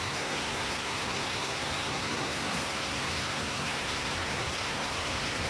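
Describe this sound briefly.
Steady rain falling on garden foliage and a wet flagstone patio.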